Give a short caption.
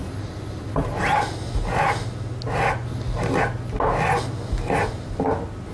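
Chef's knife chopping fresh thyme on a wooden cutting board.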